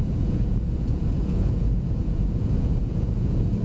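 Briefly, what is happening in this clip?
Steady cabin rumble of a Boeing 737-700 in flight, its CFM56 engines and the airflow heard from a window seat over the wing.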